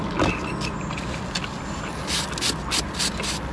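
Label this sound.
food handling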